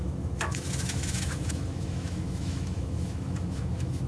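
A curved metal tool scraping and cutting moulding sand in a casting flask: a cluster of scratchy strokes in the first half, fainter ones after, over a steady low hum.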